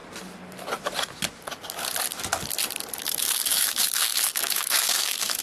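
Clear plastic wrapper on a sports-card pack crinkling and crackling as it is pulled open by hand. A few scattered clicks and rustles come first, then dense crinkling from about one and a half seconds in.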